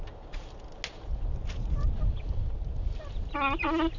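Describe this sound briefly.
A few sharp clicks and snaps.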